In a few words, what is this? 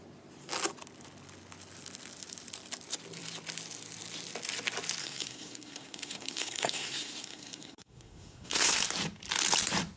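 slime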